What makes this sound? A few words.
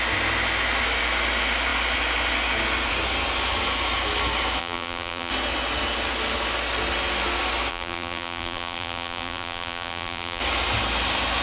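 orbital sander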